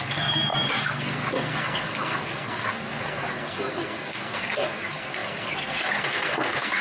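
A large knife scraping scales off a red snapper on a wooden chopping block, in quick repeated strokes that come thick and fast near the end.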